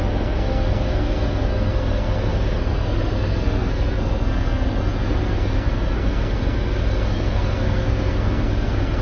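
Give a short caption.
Heavy diesel engines of a CAT AP655F asphalt paver and a dump truck running steadily while the truck tips its load into the paver.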